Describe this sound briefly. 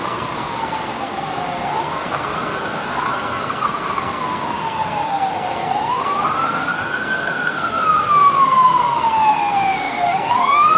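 Emergency vehicle siren in a slow wail.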